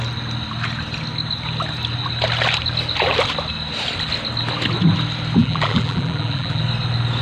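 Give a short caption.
Water splashing and dripping as a wet cast net is hauled up out of shallow river water, in a string of short splashes, over a steady high-pitched pulsing chirp.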